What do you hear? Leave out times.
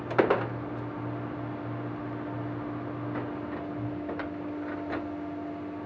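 Steady workshop hum with scattered light clicks and metallic taps as clecos are set with cleco pliers and aluminium wing parts are handled.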